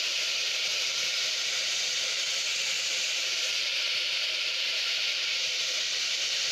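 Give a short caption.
Sliced onions frying in hot mustard oil in an aluminium pressure cooker.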